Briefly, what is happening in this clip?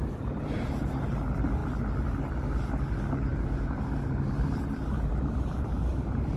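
A vehicle's motor running steadily as it moves along the street, a low, even hum with wind and road noise over it.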